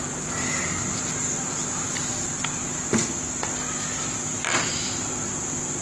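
A few light taps and clicks from pen and paper handling, the loudest about four and a half seconds in, over a faint steady high-pitched insect chirring in the background.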